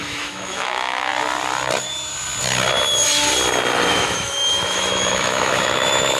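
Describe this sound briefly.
Radio-controlled model helicopter in flight: a steady high whine from the motor and rotor that swells and fades and slides up and down in pitch as it manoeuvres.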